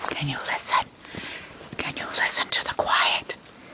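A woman whispering: a few soft, breathy phrases with hissing s-sounds and short pauses between.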